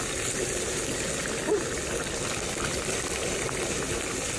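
Steady rushing noise of a wok of seafood cooking hot over a burner, with one short louder sound a little under two seconds in.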